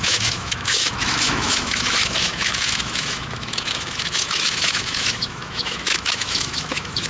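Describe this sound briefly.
Thin protective plastic film being peeled off a plastic hood protector and crumpled by hand.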